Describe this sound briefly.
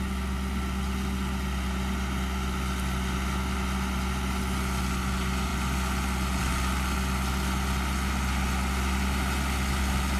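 John Deere 2130 tractor's three-cylinder diesel engine running steadily while pulling a baler through hay.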